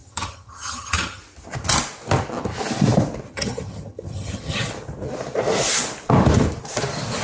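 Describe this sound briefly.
Cardboard packaging being unpacked by hand: a utility knife slicing packing tape, cardboard flaps and inserts scraping, rustling and tearing, with irregular clicks.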